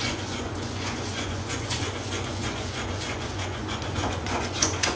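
Paper pattern pieces being handled and slid across a table, with a few faint rustles and light taps, over a steady low hum.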